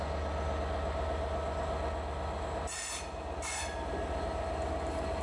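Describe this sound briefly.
A Class 67 diesel locomotive's two-stroke V12 engine drones as it passes, hauling a rake of coaches that click over the rail joints.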